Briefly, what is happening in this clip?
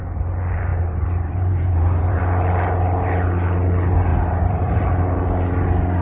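Cessna 172N's four-cylinder Lycoming piston engine and propeller climbing out after takeoff.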